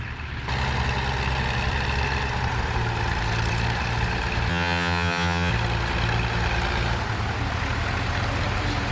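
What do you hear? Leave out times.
Fordson Major tractor engines pulling ploughs, a steady low drone whose pitch wavers slightly under load.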